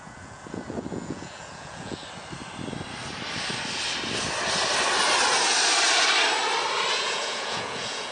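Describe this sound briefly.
Whine of a jet aircraft's engine flying overhead.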